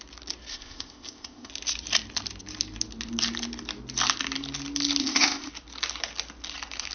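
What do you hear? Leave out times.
Foil wrapper of a basketball trading-card pack being torn open and crinkled by hand, in quick irregular crackles.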